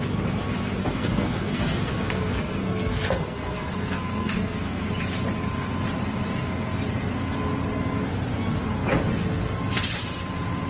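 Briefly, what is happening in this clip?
Hitachi hydraulic excavator's diesel engine running steadily under load, with a steady high whine, while it tears into a house; breaking wood and debris crack and crash about half a dozen times.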